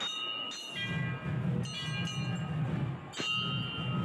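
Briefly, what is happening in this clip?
Hanging brass temple bells rung by hand, clanging several times with each strike ringing on and fading, over a steady low background rumble.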